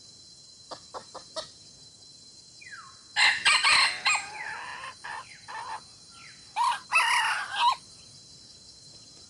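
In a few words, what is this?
rooster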